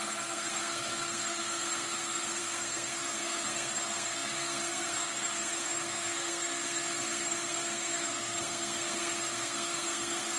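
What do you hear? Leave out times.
CNC milling machine spindle running at steady speed with a high whine while a conical bullnose cutter mills a lithophane relief into a white plastic sheet, over an even hiss of cutting.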